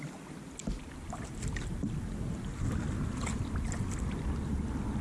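Wind rumbling on the microphone as a folding kayak moves over calm water, with a few small splashes and knocks. The rumble grows louder after about a second.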